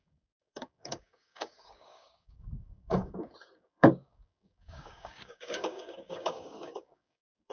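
Latches clicking and panels knocking as a truck-bed camper's rear hatch and the pickup's tailgate are opened, with a sharp clunk a little past halfway as the tailgate drops. This is followed by a metal folding step rattling and scraping as it is slid out of the bed, and two small clicks near the end.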